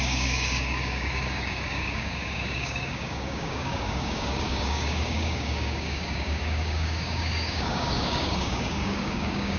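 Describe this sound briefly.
Diesel engines of commuter coach buses running steadily as several buses pull past one after another, with a low drone and the hiss of passing traffic swelling and fading.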